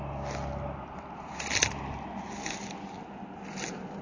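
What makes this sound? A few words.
footsteps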